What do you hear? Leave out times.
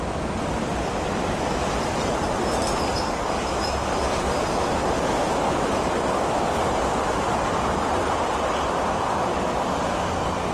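SS8 electric locomotive and its passenger coaches running over curved track: a steady rumble of wheels on rail.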